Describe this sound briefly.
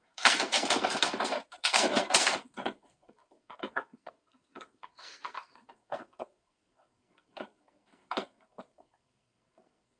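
A puppy nosing and pawing at a plastic treat puzzle feeder, which clatters and rattles in irregular bursts of clicks.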